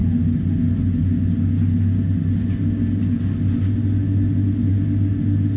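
Steady low rumble inside the cabin of a Boeing 787-9 on the ground, with a thin steady hum above it.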